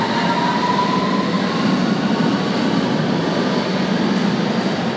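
London Underground S7 Stock train pulling out of the platform and accelerating away. Wheels and running gear rumble steadily under a thin motor whine that rises slowly in pitch over the first second or so. The sound begins to fade near the end as the train enters the tunnel.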